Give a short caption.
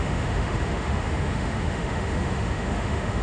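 Airbus A350 at cruise, heard from inside the flight deck: a constant, even rush of airflow noise, heaviest in the low end, with a faint steady whine above it.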